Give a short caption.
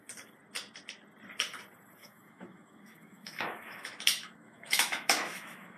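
Irregular clicks and clacks of handling .22 LR cartridges and the rifle while reloading, about ten in all.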